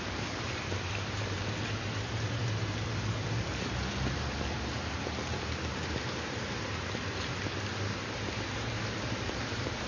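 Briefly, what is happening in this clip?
Heavy rain pouring onto wet stone paving and a street, a steady hiss of drops splashing on the pavement and into the surface water running over it.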